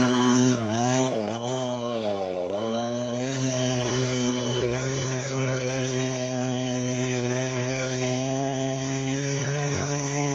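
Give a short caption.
Small two-stroke petrol engine of a 1/5-scale RC monster truck running hard under throttle.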